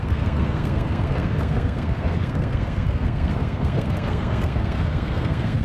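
Steady wind rushing over the microphone of a camera mounted in the open bed of a moving pickup truck, with road noise underneath. The wind noise is loudest in the low end.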